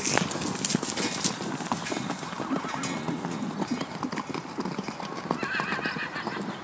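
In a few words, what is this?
horse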